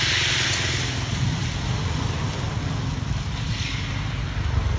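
Yellow pancake batter sizzling as it is ladled into a hot oiled wok, loudest in the first second and then dying down, with a smaller flare of sizzling about four seconds in. Under it runs a steady low rumble.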